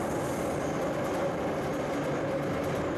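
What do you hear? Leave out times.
Saint Petersburg metro train heard from inside the car while running through the tunnel: a steady rumble of wheels on rail and tunnel noise, with a constant whining tone over it.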